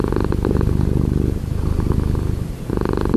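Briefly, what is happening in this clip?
A cat purring steadily.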